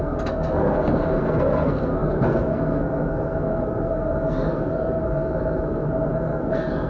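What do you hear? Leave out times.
Tatra KT4D tram running along the track, heard from the driver's cab: steady running noise with a constant whine.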